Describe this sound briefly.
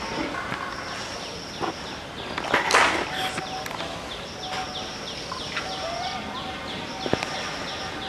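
Outdoor ambience of insects and birds.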